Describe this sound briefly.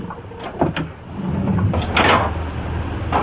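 Knocks, clicks and light rustling from household objects being handled and set down on furniture.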